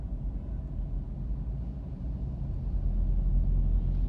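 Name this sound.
car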